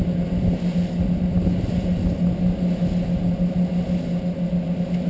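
Twin outboard motors running steadily at cruising speed, a constant drone under the rush of wind and water as the boat planes.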